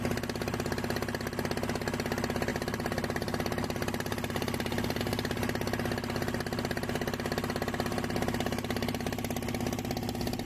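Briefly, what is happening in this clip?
A small fishing boat's engine running steadily at an even speed while under way, with water rushing along the hull.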